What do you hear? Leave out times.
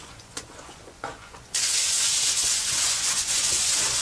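Wooden bowls, utensils and vegetables being handled on a plank table: scattered sharp knocks and clatters, some in quick clusters.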